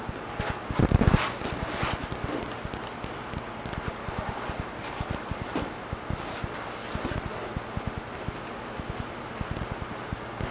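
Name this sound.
body on mat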